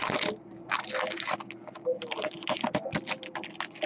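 Foil trading-card pack wrapper being torn open and crinkled by hand: a quick series of crisp crackles and rips, loudest in the first second and a half and thinning out after that.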